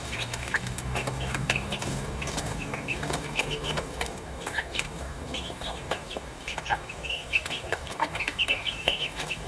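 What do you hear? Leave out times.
A small flock of young chickens calling as they feed, with a steady stream of short, high peeps. Light clicks of beaks pecking at the feed dish are scattered through it.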